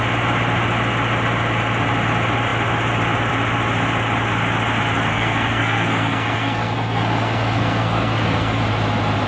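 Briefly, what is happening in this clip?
Tractor-driven wheat thresher running steadily while straw is fed in: a loud, even machine drone with a strong low hum, the tractor engine and the thresher's drum and blower together.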